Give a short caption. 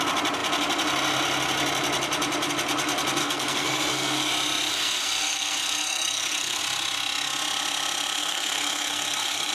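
Three-phase chop saw with a 12-inch blade running free, its motor and spinning blade giving a steady whine.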